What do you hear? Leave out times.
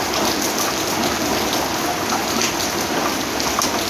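Steady rain, with scattered raindrops tapping close by.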